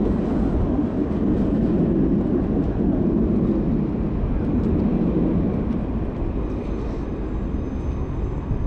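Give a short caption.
A passing vehicle.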